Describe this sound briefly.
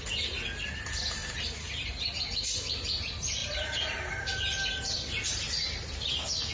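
Several small birds chirping and trilling, short overlapping calls throughout with a few brief whistled notes, over a low steady rumble.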